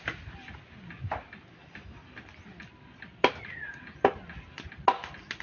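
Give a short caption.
Firewood being chopped.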